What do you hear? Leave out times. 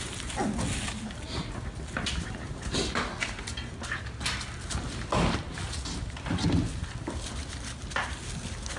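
Four-week-old puppies moving about in straw bedding around a food bowl: scattered rustling with small clinks and knocks.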